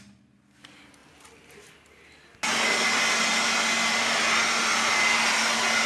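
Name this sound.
impact wrench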